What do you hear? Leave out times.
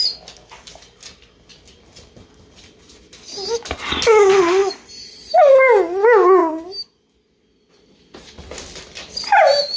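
Blue heeler whining and making drawn-out, wavering-pitched 'talking' vocalizations, begging for a piece of roast beef.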